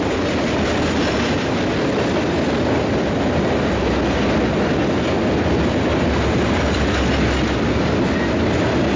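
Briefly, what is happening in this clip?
A long freight train of open-top coal hopper cars rolling past close by, steel wheels running on the rails with a loud, steady rumble and rattle.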